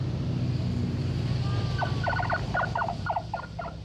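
A vehicle engine runs steadily, with a rapid run of about eight short, high-pitched pulses starting about two seconds in and lasting about a second and a half.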